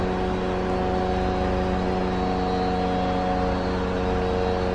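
Convertible's electric folding roof mechanism running as the roof lifts: a steady motor hum with no change in pitch.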